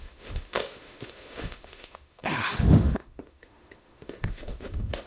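A cardboard shipping box being handled and cut open: scraping and scratching of cardboard and packing tape, with one louder noisy burst about two and a half seconds in, then scissors cutting into the box.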